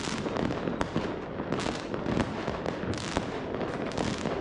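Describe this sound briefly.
Fireworks going off overhead.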